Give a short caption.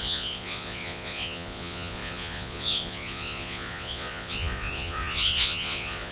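Several birds chirping and squawking.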